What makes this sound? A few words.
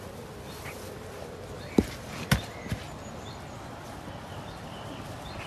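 ambience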